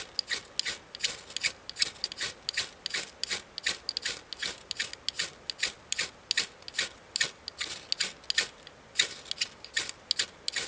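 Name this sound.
ferro rod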